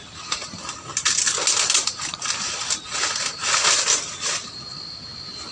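Irregular crackling, crinkling rustle of dry leaves and plant material being handled, running from about a second in until about four seconds in.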